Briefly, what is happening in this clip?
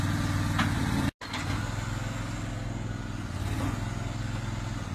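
Engine of a tracked miniature car wrecker running steadily while it manoeuvres under and lifts a car.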